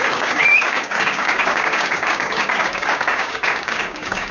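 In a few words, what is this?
applause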